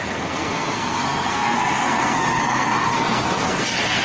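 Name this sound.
bus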